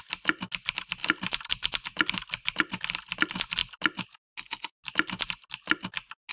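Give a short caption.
Mechanical keyboard with clicky Cherry MX Blue switches and ABS keycaps being typed on steadily, a rapid run of sharp key clicks broken by a few brief pauses.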